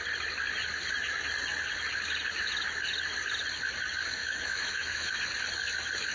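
Tropical rainforest chorus of frogs and insects: a dense, steady layer of many callers, with rapid pulsing trills higher up.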